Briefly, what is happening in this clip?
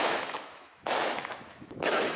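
Nanjing Pangu firework cake firing from the ground.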